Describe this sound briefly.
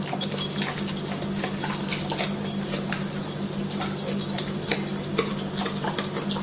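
American bulldog chewing and gnawing a twisted bully stick.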